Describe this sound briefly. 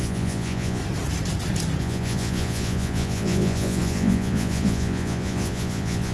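Salon hand file rasping against nail and skin in quick, repeated back-and-forth strokes.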